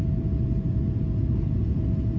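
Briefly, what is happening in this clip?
Boeing 777-300ER's GE90-115B turbofans at takeoff thrust, heard from the cabin over the wing: a loud, steady roar with a heavy low rumble through the takeoff roll, liftoff and initial climb.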